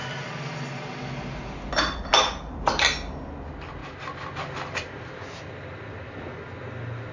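Sharp metal clanks of a chuck wrench on the lathe's chuck as the turned wooden plate is loosened and taken off: four loud knocks close together about two to three seconds in, then a few lighter clicks, over a low steady hum.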